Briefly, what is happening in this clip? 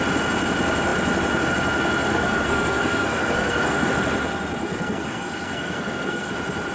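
Cabin noise inside a CH-47J Chinook helicopter: its twin turboshaft engines and tandem-rotor drive running, a dense rush with several steady high whine tones.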